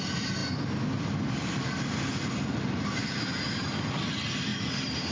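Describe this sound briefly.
Double-stack intermodal train's loaded container well cars rolling past, a steady heavy rumble of steel wheels on rail. Thin, high-pitched wheel squeals come and go several times over it.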